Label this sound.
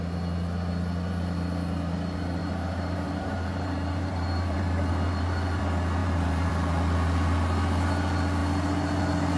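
truck engine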